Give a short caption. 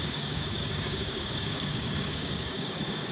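Steady background drone: a low hum with an even high-pitched hiss above it, unchanging throughout and with no distinct events.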